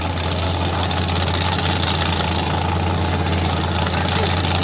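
Vehicle engine idling, a steady low drone that does not change.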